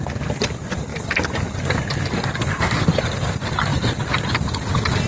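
Horses feeding at a black plastic trough: faint scattered clicks and knocks from the horses at the trough. The loudest knock comes about a second in.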